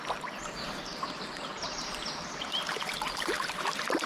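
River water running steadily, with a cluster of splashes and small knocks about three to four seconds in.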